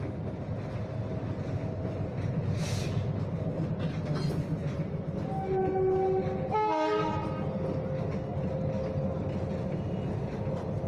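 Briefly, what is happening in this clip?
Open-top freight wagons rolling past with steady wheel-and-rail noise and a steady whining tone.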